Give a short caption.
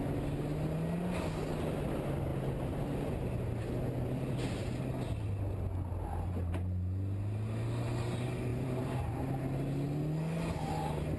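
Mitsubishi Lancer Evolution's turbocharged four-cylinder engine under hard driving, its pitch climbing under acceleration and falling back again several times, over a steady rush of road noise.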